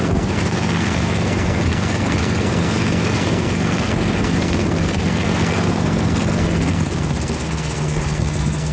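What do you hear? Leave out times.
Enstrom piston helicopter.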